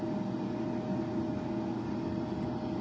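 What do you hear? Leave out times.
Caterpillar GP35NM propane forklift: a reversing alarm beeps several times over the running engine.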